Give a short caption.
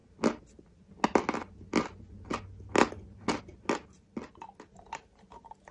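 Close-up crunching and chewing of chalk pieces.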